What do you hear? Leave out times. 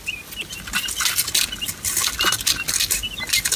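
Three-day-old quail chicks scratching and pecking about in shredded paper bedding: an irregular patter of rustles and taps, louder in several short spells, with faint high peeping.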